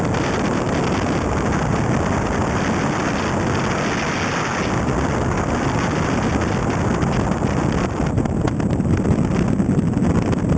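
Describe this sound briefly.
Wind buffeting an outside-mounted camera on a Mitsubishi Lancer Evo 3 rally car driven fast on a gravel road, over a steady rush of engine and tyre-on-gravel noise.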